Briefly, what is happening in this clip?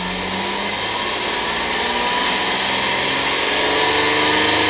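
2009 Holden Commodore's 3.6-litre V6 free-revving with no load while parked.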